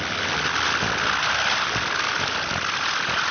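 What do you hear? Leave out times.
Ground firework fountains hissing with a steady rushing roar as they spray sparks.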